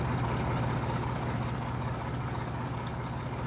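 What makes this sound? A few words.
truck engine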